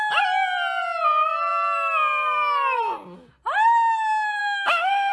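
Husky-type puppy howling: two long howls, each holding a high pitch and then sagging down at its end, the second beginning about three and a half seconds in.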